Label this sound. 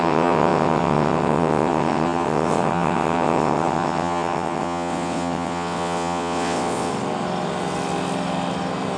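tornado siren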